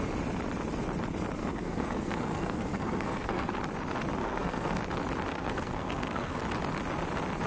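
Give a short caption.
Motorcycle riding along: wind buffeting the microphone over the engine and tyre noise.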